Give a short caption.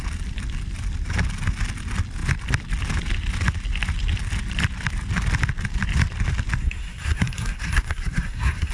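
Wind buffeting the microphone of a camera riding along on a bicycle, a loud steady rumble, with the constant crackle of tyres rolling over a gravel trail.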